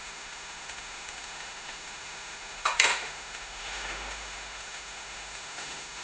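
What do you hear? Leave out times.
Omena and tomatoes sizzling steadily in a pot on a gas burner.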